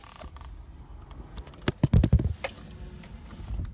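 Handling noise from a phone being fumbled and pressed against clothing: scattered clicks and rubbing, with a cluster of heavy thumps about two seconds in.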